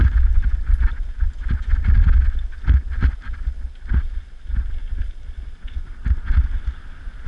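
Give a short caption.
Mountain bike riding over a dirt singletrack: wind buffeting the microphone and a steady low rumble from the tyres on the trail, broken by frequent knocks and rattles as the bike jolts over bumps and roots.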